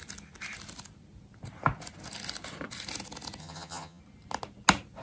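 Pages of a paperback manga volume flipped by hand: a faint papery rustle. Two short knocks of the book being handled, one about two seconds in and a sharper one near the end.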